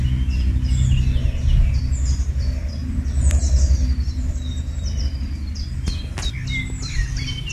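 Several songbirds chirping and trilling in short high calls, with a few lower falling calls near the end, over a loud steady low rumble with a hum.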